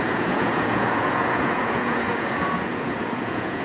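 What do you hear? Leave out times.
Iarnród Éireann 22000 Class (ICR) diesel multiple unit running past along the platform as it arrives: a steady rumble of wheels on rails and running gear.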